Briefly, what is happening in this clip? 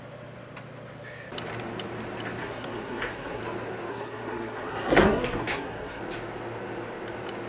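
Passenger elevator with a steady hum.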